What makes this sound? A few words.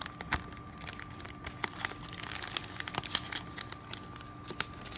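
foil wrapper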